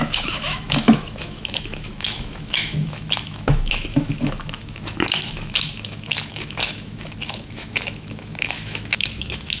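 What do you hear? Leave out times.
Close-miked chewing and biting of a man eating naan with rajma (kidney-bean curry).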